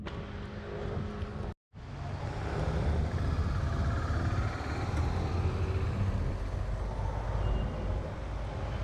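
Road traffic, with a large vehicle running close by. The sound drops out for a moment about a second in, then comes back louder.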